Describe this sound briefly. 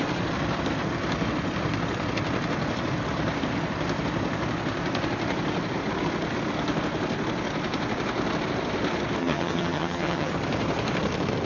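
Tractor diesel engine running steadily at a constant speed.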